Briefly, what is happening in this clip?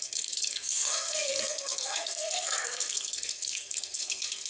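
Potato-filled dough pinwheels sizzling and crackling in hot oil in a wok as they deep-fry.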